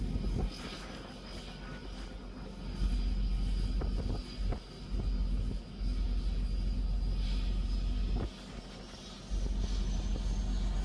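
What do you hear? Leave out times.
Twin turboprop engines of a de Havilland Canada DHC-6 Twin Otter floatplane running on the water.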